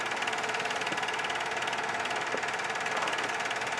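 8 mm film projector running: a steady, rapid mechanical clatter of the film transport, with no sound from the filmed scene.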